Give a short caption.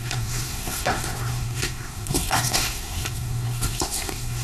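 Tarot cards being shuffled and dealt onto a tabletop.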